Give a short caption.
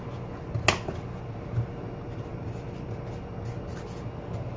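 Sharp clicks of drawing tools being handled and set down on the drawing surface.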